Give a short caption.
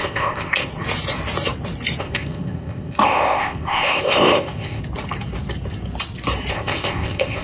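Noodles being slurped from a bowl of spicy broth: several runs of short, loud sucking slurps, with quieter mouth sounds in between.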